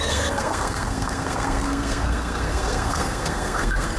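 Roadside street ambience: a vehicle engine running, fading out about half a second in, then a steady noisy background with a few sharp knocks near the end.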